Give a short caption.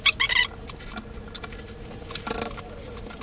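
Scraping and rubbing of a metal rod and hands working at an aluminium paper-plate die, in four or five short spells, over a faint steady hum.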